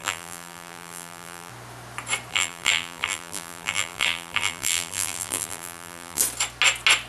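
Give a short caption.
A small hand-held stone working the edge of an obsidian biface in quick, light strokes.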